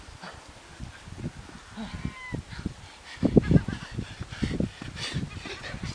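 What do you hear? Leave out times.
Heavy breathing and irregular footfalls of a man sprinting short shuttles on soft sand.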